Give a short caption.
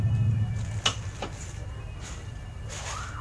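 A few sharp clicks and knocks as a metal adjustable home gym bench is handled and adjusted.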